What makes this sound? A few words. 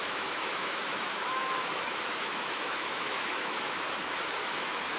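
waterfall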